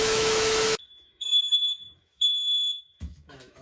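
About a second of loud TV-static hiss with a steady test tone, which cuts off. Then a ceiling smoke alarm sounds high-pitched beeps, each about half a second long, roughly once a second, with a dull thump between them near the end.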